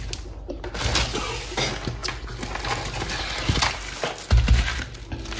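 Groceries being unpacked on a counter: bags and packaging rustling, with small knocks and clatter as items are set down, and a dull thump about four and a half seconds in.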